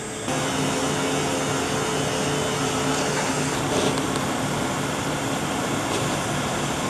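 Steady mechanical hum and whir of a spiral tank-forming machine running as stainless steel strip feeds through its rollers; it gets louder about half a second in.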